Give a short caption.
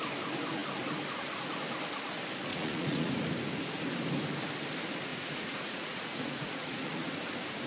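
Heavy rain pouring steadily in a thunderstorm.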